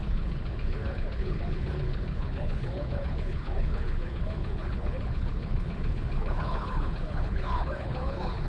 Dongxing, Lunbei Township - Whistle sound
Matsu Pilgrimage Procession, Traffic sound, Firecrackers and fireworks, A lot of people, Directing traffic, Whistle sound
Yunlin County, Taiwan